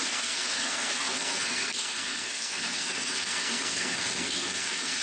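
Kitchen tap running onto puffed rice in a steel pan as a hand stirs it under the stream, rinsing the rice before soaking. The water makes a steady splashing.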